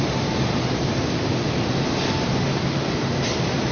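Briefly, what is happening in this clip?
Robotic paint-spraying booth running: a constant machine hum and spray hiss, broken by a few short, sharp hisses.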